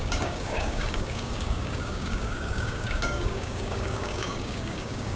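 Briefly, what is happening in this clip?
Food frying in hot oil in a pan: a steady sizzle, with a few sharp clicks scattered through it.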